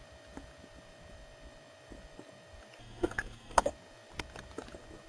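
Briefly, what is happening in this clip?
Muffled underwater sound with a steady hum and a few sharp clicks.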